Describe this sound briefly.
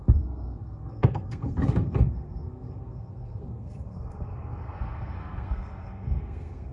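An elk skull mount being handled and hung on a metal wall hanger.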